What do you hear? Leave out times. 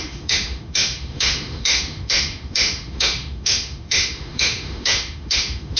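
A flint-and-steel steel striker hitting the same edge of a small chert flake again and again.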